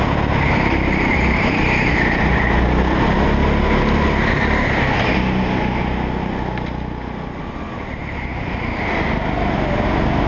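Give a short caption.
Go-kart engine heard from on board, running hard at high revs, its pitch wavering with the throttle.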